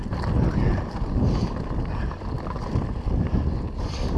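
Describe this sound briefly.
Wind buffeting the microphone of a body-mounted action camera as a mountain bike rides fast over a rocky dirt singletrack, with a rumble that rises and falls and scattered rattles and knocks from the bike jolting over stones.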